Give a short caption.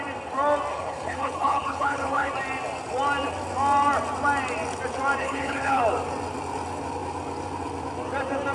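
Drag car burnout.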